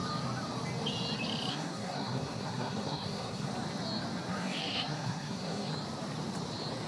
Humboldt Park Lagoon, Chicago, IL, USA - 20160718 194705
July 2016